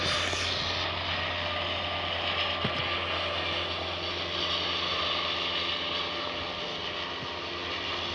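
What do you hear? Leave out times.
A light single-engine propeller plane flying low, its steady engine drone slowly growing louder.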